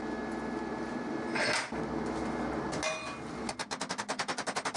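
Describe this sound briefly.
Steel parts clanking and knocking on a workbench and vise, with two bursts of rapid clicking.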